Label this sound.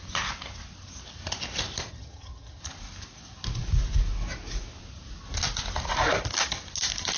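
foil wrapper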